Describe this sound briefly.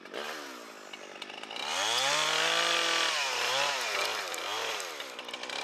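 Husqvarna two-stroke chainsaw cutting into a large sycamore trunk at full throttle, its engine pitch repeatedly sagging under load and recovering.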